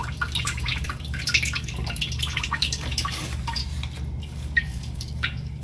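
Water dripping from a loosened brass compression fitting on a copper refrigerator water line into a stainless steel bowl, in quick, irregular drips over a low steady hum: the water left in the line draining out after the supply has been shut off.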